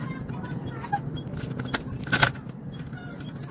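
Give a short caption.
Light metal clinks and taps from hands working on a motorcycle's rear wheel hub and brake arm.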